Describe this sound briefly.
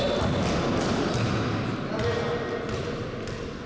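Basketball bouncing repeatedly on a gym floor during play, with short high squeaks of sneakers on the court, all ringing in a large reverberant hall.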